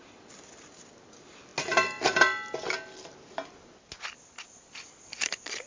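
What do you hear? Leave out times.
Metal cookware and a small steel wood-burning camp stove being handled.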